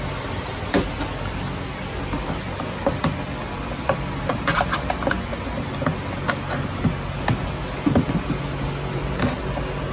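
Scattered light clicks and taps of a screwdriver working plastic push-clip fasteners loose from an ATV's plastic body panels, with one sharper click about half a second in. A faint steady low hum sits underneath.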